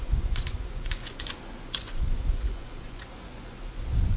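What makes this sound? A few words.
keyboard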